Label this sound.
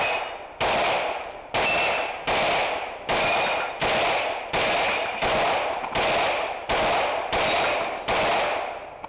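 pistol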